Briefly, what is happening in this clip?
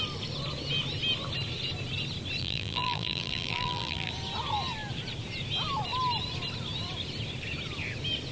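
Chorus of many migrating birds: a dense, continuous high twittering of small birds.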